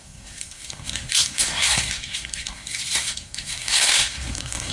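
Clear plastic shrink wrap being torn and crinkled off a card box by hand, in several short rustles, loudest about one and a half seconds in and again about four seconds in.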